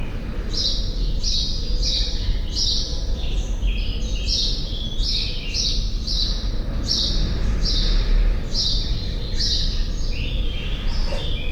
Berlin Bürknerstr., backyard window - Hinterhof / backyard ambience
10:03 Berlin Bürknerstr., backyard window
(remote microphone: AOM5024HDR | RasPi Zero /w IQAudio Zero | 4G modem